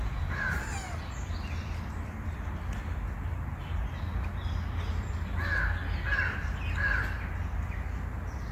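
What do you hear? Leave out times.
A crow cawing.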